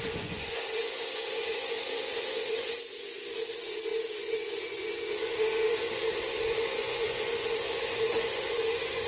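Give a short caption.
Air-fed paint spray gun hissing steadily as it sprays a car's door panels, over a constant steady hum.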